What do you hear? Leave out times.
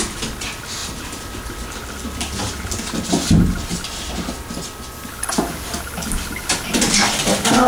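Light clicks and scuffles of a tiny Yorkshire terrier puppy moving about on a tile floor.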